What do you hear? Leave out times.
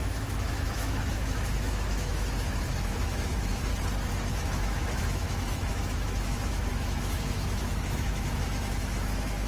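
KSRTC Sarige diesel bus under way, its engine and road noise a steady low rumble.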